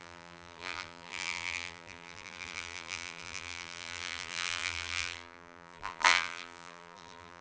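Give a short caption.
Dry cat kibble rattling and rustling as it is poured into a plastic food box.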